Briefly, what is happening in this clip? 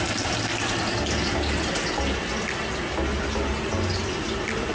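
Water running steadily from a kitchen tap into a sink, a continuous splashing hiss with a few faint clicks.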